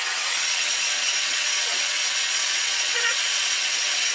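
Hand-held hair dryer blowing steadily, heat-shrinking the cellophane wrap on a gift basket, with a faint high motor whine over the rush of air.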